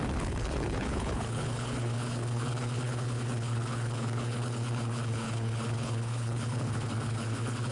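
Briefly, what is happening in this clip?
Multirotor drone's propellers and motors humming steadily, very loud and close, with a rushing noise over the top.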